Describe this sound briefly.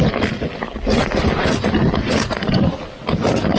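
Canvas cover rustling and scraping while a nylon tie-down strap is pulled through its buckle and cinched down. It comes as an irregular run of short scrapes and clicks.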